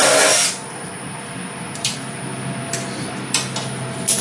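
A short hissing burst of about half a second, then four light, sharp clicks spaced through the next few seconds from small parts and wiring being handled in a truck's engine bay.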